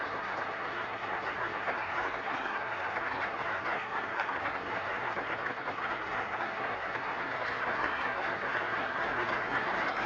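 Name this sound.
applause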